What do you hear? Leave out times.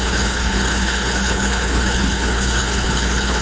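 Steady low mains hum.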